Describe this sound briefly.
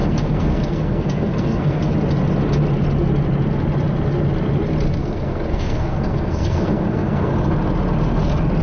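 Scania diesel engine of an Ikarus EAG E94 bus, heard from inside the passenger cabin as the bus drives along.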